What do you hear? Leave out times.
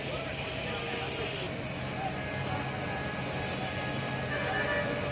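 Busy street noise: a crowd of voices talking over running vehicle engines, with a steady low engine hum and occasional vehicle horns.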